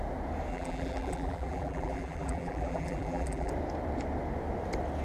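Steady low outdoor rumble, with faint, scattered light ticks from a spinning reel while a hooked fish is being played.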